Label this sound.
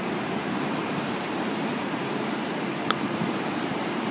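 rowing machine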